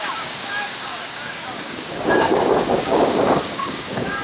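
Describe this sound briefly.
Outdoor ambience on open water.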